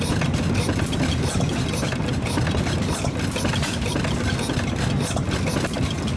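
Foos-built Petschel hit-and-miss gas engine running, with a quick, even run of clicks over a steady low running sound.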